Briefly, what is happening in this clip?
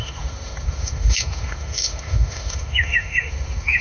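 A macaque biting and chewing soft yellow fruit, with scattered small wet clicks.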